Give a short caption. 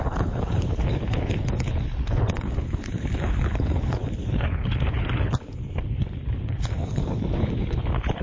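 Storm wind gusting hard across the microphone in heavy rumbling buffets.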